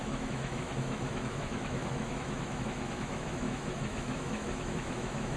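Hot-spring geyser spouting a tall jet of water and steam, a steady, loud rushing hiss.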